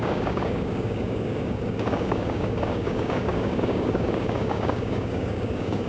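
A Boeing Stearman PT-17 biplane's radial engine running steadily in cruise, with the rush of air through the open cockpit.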